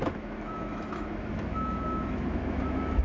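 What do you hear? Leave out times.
Forklift backup alarm beeping repeatedly at one steady pitch over a running engine's rumble.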